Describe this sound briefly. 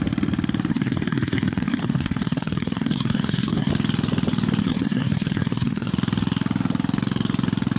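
Small motorcycle engine running steadily while riding along, heard from the bike itself, with a steady rushing noise over it.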